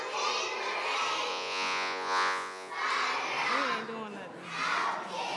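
A large group of kindergarten children's voices together in unison, loud, coming in rhythmic phrases about a second apart.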